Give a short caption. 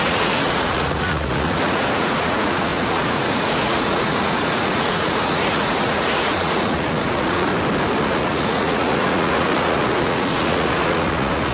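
Freefall wind rushing over a skydiver's camera microphone: loud, steady wind noise with no breaks.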